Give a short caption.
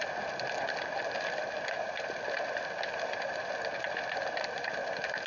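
Underwater sound picked up by an action camera in its waterproof case: a steady muffled hum with two held tones, scattered with many sharp clicks and crackles.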